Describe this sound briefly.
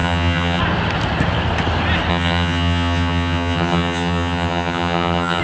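Open-air ambience of an amateur football match: players' shouts and calls across the pitch over a steady low rumble.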